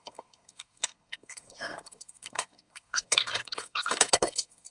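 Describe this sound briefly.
Steel pots, bowls and utensils clinking and clattering against each other and the counter as they are washed at a kitchen sink and set down.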